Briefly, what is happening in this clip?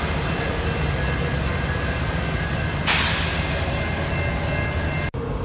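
Electric commuter train (Silverliner V multiple-unit) pulling out of a station, its traction motors humming and wheels rumbling.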